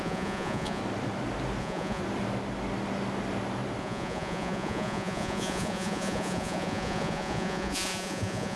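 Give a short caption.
R142-family subway train running past on elevated track: a steady rumble of wheels on rails with a steady low hum underneath.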